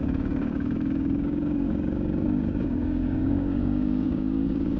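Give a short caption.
Dirt bike engine running while riding.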